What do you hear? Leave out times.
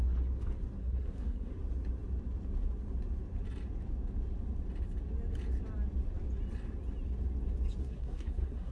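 Steady low engine and road rumble heard from inside a vehicle driving down a winding mountain road.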